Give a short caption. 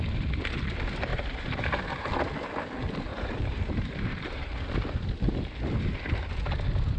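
Mountain bike riding fast down a loose, stony dirt trail: the tyres crunch and crackle over gravel, with frequent small knocks and clicks from the bumps, and wind rumbles on the microphone.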